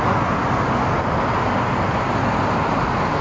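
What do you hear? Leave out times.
Steady road traffic noise.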